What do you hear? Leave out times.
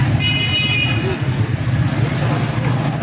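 Busy street traffic of motorcycles and auto-rickshaws, their engines running in a steady drone under the chatter of passing people.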